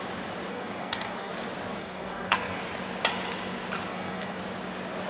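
Badminton rackets striking a shuttlecock in a rally: four or five sharp pops, the loudest about two seconds in, over a steady hum.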